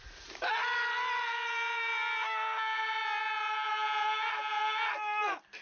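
A long, loud, held scream from a man's voice, one steady high pitch lasting about five seconds. It starts about half a second in and cuts off near the end.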